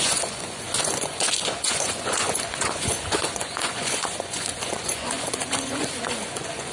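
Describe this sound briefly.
Footsteps crunching along a dirt path strewn with dry leaves, as a series of irregular short clicks.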